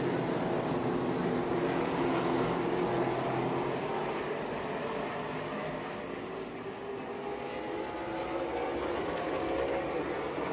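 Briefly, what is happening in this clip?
Super late model race cars' V8 engines running laps around a short oval track.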